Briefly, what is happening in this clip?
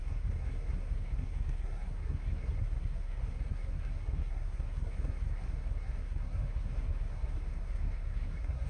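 Steady low rumble of a vehicle engine.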